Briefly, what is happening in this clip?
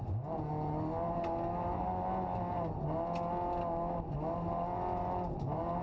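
Rally car engine heard from inside the cabin at full stage pace, its pitch climbing under acceleration and dropping sharply at gear changes and lifts.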